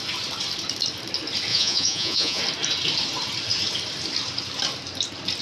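Ghee squeezed from a plastic bottle into a hot stainless-steel kadhai, melting with a light, steady crackle of many small pops.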